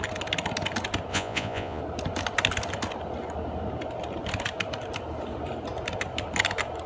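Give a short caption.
Typing on a laptop keyboard.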